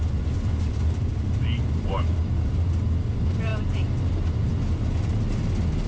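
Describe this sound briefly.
An Airbus A330-200 on its takeoff roll, heard from inside the cockpit: a loud, steady low rumble of the engines at takeoff thrust together with the wheels on the runway.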